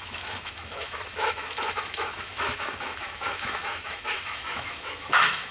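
A dog panting in quick, even breaths, two or three a second. A single sharp knock stands out about five seconds in.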